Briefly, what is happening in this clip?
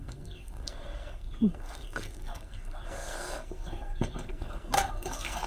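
Chickens clucking nearby.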